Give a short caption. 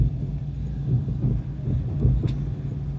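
Steady low running hum heard inside a moving vehicle, with a few dull knocks.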